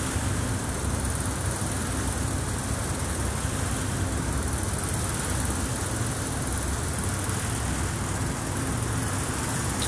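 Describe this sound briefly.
Steady drone and rush of the Island Sky car ferry under way: engines running and the wake churning astern, with a constant high-pitched hiss over it.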